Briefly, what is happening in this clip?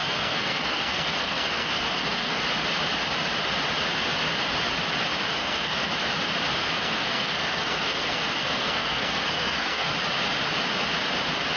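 Rainwater gushing from a plastic downpipe and splashing onto the lid of a large water jar, over steady rainfall. An even, unbroken rush of water.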